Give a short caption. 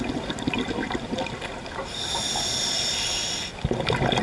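Scuba diver breathing through a regulator underwater.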